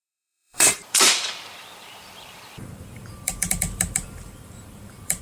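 A .177 Daystate Red Wolf HP PCP air rifle fires a sighting shot: a sharp report, then about a third of a second later the pellet's impact at the target, which trails off. A few seconds later comes a quick run of about seven small clicks and then two more, the scope turret being clicked for elevation.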